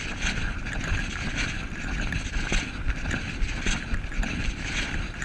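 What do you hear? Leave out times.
Muffled rumble and rubbing of a body-carried camera in its case while moving along a trail, with wind on the microphone and many small irregular knocks.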